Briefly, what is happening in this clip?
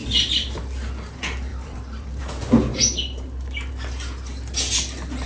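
A flock of budgerigars chirping and chattering, with brief wing flutters, in short irregular bursts.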